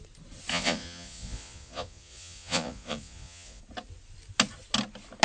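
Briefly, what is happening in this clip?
Irregular sharp metallic clicks and knocks of a bolt, washer and nut being handled and fitted through a wooden crossbar.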